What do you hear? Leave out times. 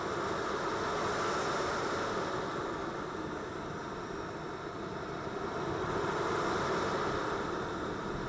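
Gas turbines of a 1/5-scale RC Avro Vulcan model running on the ground, heard from a camera mounted on the airframe.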